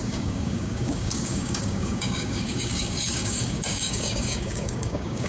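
Steel spoon scraping and tapping against a tawa while spreading ghee over a paratha, with scattered light clicks of metal on metal.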